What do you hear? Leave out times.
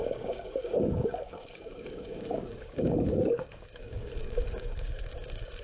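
Muffled water sloshing and gurgling, recorded with the camera under water.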